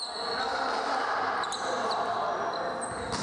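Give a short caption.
Indoor volleyball rally in a reverberant gym: the ball struck several times with sharp slaps and thuds, and sneakers squeaking on the court floor, over a steady background of players' voices.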